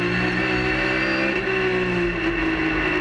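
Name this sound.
race car engine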